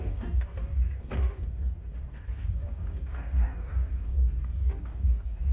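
A dachshund puppy's whining cry falls away just at the start. After it come only a steady low rumble, a thin steady high-pitched drone and a few faint soft clicks.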